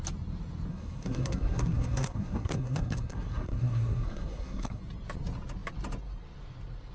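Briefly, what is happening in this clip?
Cab interior of a Daihatsu Hijet kei mini truck driving slowly over rough snowy ground.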